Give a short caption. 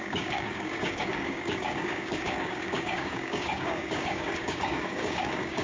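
Old stationary Ruston & Hornsby diesel engine with a large flywheel running slowly and steadily.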